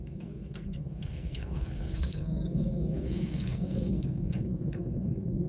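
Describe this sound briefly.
Insects trilling steadily at a high pitch over a low, steady outdoor rumble, with a few faint clicks.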